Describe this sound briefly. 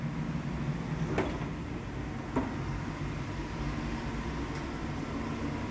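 Cologne Stadtbahn light-rail car standing at a platform, its onboard equipment giving a steady hum.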